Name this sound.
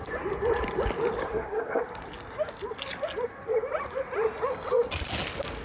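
frying oil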